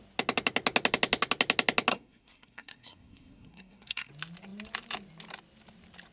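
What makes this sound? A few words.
power tool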